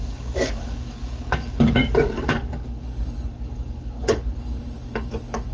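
Cookware clattering: a wooden spoon and a lid knocking and clinking against a frying pan, in a string of sharp separate knocks, several close together about two seconds in and one louder knock past the middle.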